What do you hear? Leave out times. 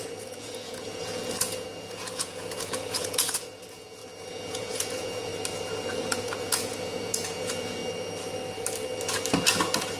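Thin strips of 3D-printed ABS plastic being peeled and snapped off a printed part, making irregular crackling clicks and snaps over a steady hum.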